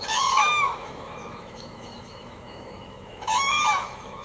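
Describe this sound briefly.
Common cranes calling.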